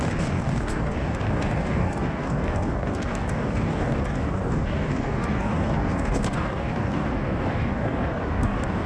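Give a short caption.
Steady wind rushing over a bicycle-mounted action camera's microphone while riding at speed, with a few faint ticks from the bike over the road surface.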